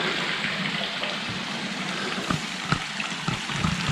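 A small stream running steadily, its water rushing over a streambed, with a few light ticks and splashes in the second half.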